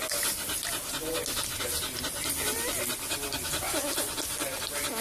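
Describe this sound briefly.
Newborn Northern Inuit wolfdog puppies nursing, making soft wavering grunts and squeaks throughout, with a few sharp clicks here and there.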